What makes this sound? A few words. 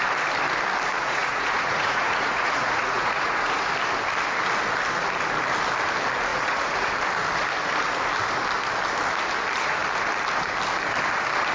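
audience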